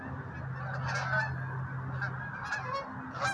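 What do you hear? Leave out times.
A flock of geese flying overhead, honking repeatedly with many calls overlapping. The honking comes in two spells.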